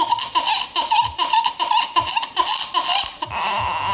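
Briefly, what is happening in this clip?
A toddler laughing.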